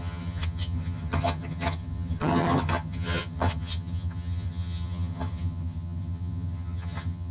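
Pens and markers being handled and swapped: scattered light clicks, with a louder clatter about two seconds in followed by a few more clicks. A steady low hum sits underneath.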